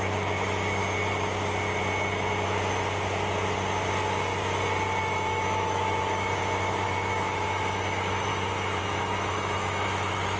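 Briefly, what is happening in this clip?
Steady engine noise, an even low hum with a high whine over it, holding at the same level throughout.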